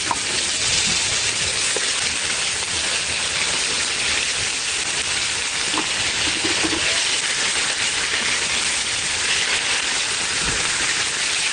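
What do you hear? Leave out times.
Rohu fish steaks sizzling steadily as they fry in hot oil in a metal kadai.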